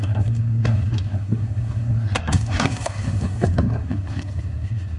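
A boat's transom storage hatch being unlatched and swung open on its gas strut: a run of clicks and knocks between about one and four seconds in, over a steady low hum.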